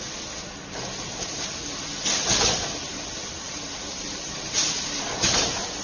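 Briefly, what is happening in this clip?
Box-motion servo flow-wrapping machine running under load, packing fried bread sticks. A steady mechanical hum and hiss runs throughout.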